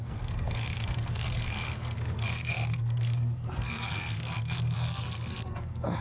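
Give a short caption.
Outboard motor running with a steady low hum, over which a fishing reel gives repeated short, high buzzing bursts as a southern bluefin tuna is fought on the rod.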